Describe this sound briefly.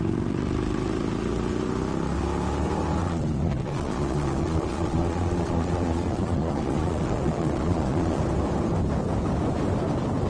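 Harley-Davidson Milwaukee-Eight 114 V-twin with an S&S 475 cam running under way on the road, on a freshly auto-tuned fuel map.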